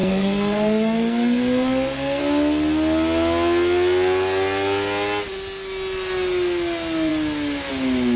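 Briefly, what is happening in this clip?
2007 Honda CBR1000RR inline-four with an Akrapovic exhaust making full-throttle dyno pulls.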